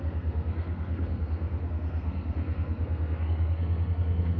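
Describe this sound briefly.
Diesel-hauled passenger excursion train running by: a steady low rumble of locomotive and rolling cars.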